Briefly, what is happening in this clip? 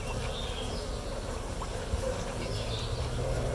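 Honeybees flying around the entrance of their hive, a steady low buzzing hum.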